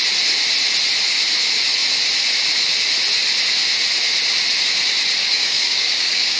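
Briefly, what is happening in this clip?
Cicadas calling in a continuous high-pitched drone.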